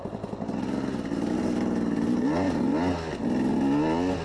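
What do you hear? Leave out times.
KTM 300 two-stroke dirt bike engine under way.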